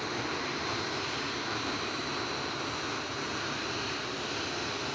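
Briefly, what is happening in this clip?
Several BAE Hawk T1 jet trainers taxiing at low power, their Rolls-Royce Turbomeca Adour turbofans giving a steady jet whine: a held high tone over a dense rush that keeps an even level.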